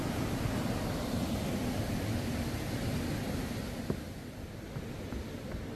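Steady rush of falling water from a waterfall, dropping noticeably in level about four seconds in, with a single short click just after.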